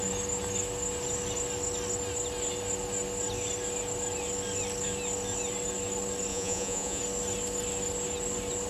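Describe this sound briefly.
Insect chorus: a steady, high-pitched trill, over a steady low hum made of several constant tones.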